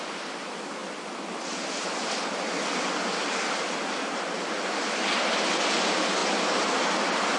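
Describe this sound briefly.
Ocean surf on a beach: a steady wash of breaking waves that swells and ebbs slowly.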